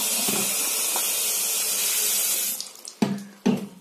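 Bathroom sink tap running, its stream splashing over a plastic shampoo bottle held under it to rinse off foam. The flow stops abruptly about three seconds in.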